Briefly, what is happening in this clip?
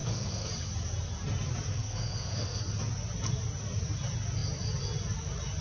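Insects calling.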